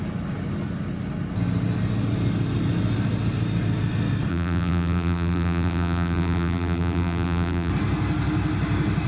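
Lifted pickup's 6.6-litre Duramax LLY turbo-diesel V8 idling as the truck reverses slowly, exhaust leaving through an over-the-axle dump. It grows louder about one and a half seconds in as the truck comes closer.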